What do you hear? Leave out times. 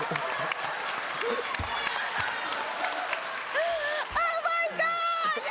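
Studio audience laughing and clapping.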